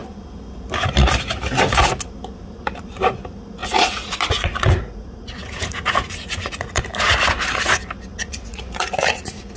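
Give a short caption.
Cardboard box and clear plastic packaging of a power bank being handled: irregular rubbing, scraping and tapping as inserts and a plastic tray are lifted out.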